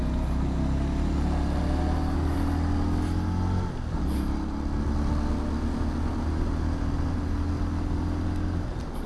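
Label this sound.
motorcycle engine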